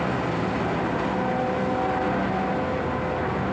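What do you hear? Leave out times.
Red chilli grinding mill (pulverizer) with its blower and cyclone running steadily while grinding chilli into powder: a dense, even mechanical noise with a steady whine running through it.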